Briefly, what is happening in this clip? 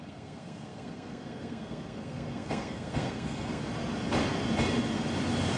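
Blue Train sleeper coaches rolling past a platform as the train pulls out. There is a steady rumble, and the wheels click repeatedly over the rail joints.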